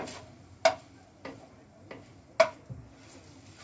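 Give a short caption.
Wooden spatula stirring and scraping scrambled egg in a frying pan, with irregular sharp knocks of the spatula against the pan over a faint sizzle of egg frying.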